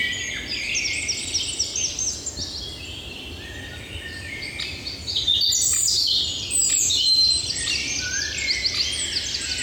Montigny-le-Tilleul, Belgique - Birds in the forest
Robin. At the backyard : a Blackbird and Common Chaffinch.